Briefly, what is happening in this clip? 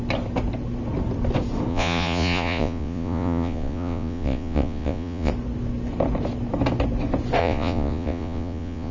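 LEGO Technic plastic parts clicking and rattling as axles are pushed through the gears of a gearbox assembly. The clicks are scattered.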